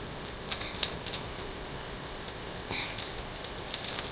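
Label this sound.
wrapper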